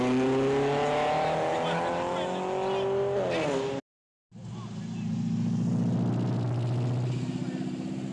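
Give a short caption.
Lamborghini V10 revved hard over and over.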